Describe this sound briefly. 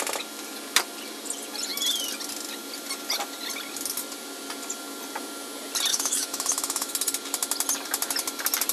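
A few scattered sharp clicks and one loud knock.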